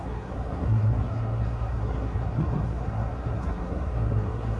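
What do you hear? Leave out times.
Tokyu new 5000 series electric train running at speed, heard from inside the driver's cab.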